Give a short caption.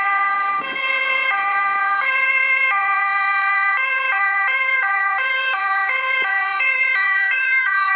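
Dutch ambulance two-tone sirens alternating steadily between a high and a low note, with two sirens briefly sounding out of step.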